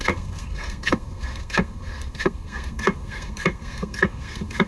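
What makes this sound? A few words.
hand pump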